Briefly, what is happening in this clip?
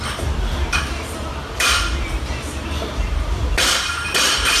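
Loaded barbell with bumper plates clanking.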